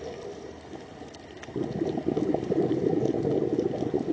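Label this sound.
diver bubbles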